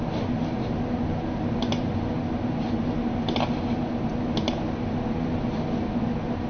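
A few widely spaced clicks from a computer keyboard's keys, some in quick pairs, over a faint steady low hum.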